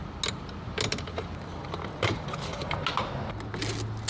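Hand tools and small metal parts clicking and tapping while wiring at a van's battery terminal is worked on: about seven short, sharp clicks at irregular intervals, a few in quick pairs.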